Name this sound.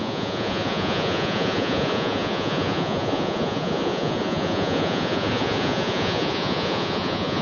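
rushing water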